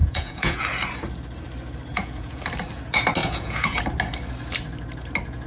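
Metal spoon clinking and knocking against the slow cooker's pot while stirring and lifting chicken pieces in broth: a scatter of light, irregular clinks.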